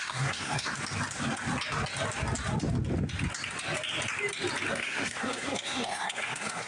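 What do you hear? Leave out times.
A crowd of people clapping their hands continuously as they walk.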